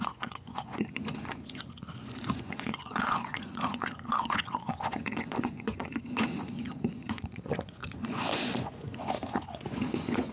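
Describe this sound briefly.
Close-miked biting and chewing of a cream-filled macaron with a sprinkle-topped shell: irregular crunches and many small crackles with wet mouth sounds.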